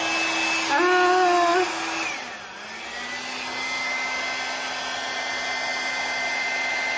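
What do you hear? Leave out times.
Handheld hair dryer running, a steady motor whine with a rush of air, blowing wet acrylic paint outward into a bloom.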